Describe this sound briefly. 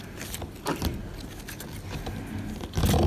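Green slime being pressed and squeezed by fingers: a scatter of short, soft clicks and crackles.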